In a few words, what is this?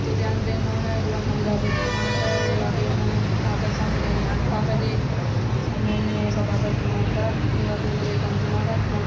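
vehicle horn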